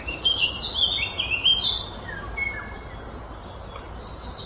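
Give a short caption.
Birds calling outdoors.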